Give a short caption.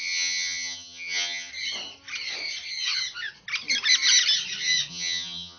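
Domestic white geese squawking and honking in a near-continuous stream of harsh calls, the alarm of a mother goose being caught by hand.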